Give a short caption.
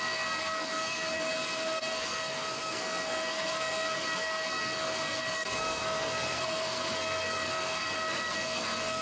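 Steady turbine whine with overtones over a loud, even hiss, as from a parked airliner on the apron.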